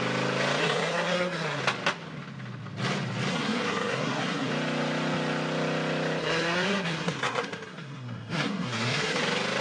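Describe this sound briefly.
The engine of a lifted 1976 Chevy pickup on 46-inch Baja Claw tyres revs up and down several times as it churns through a muddy pond.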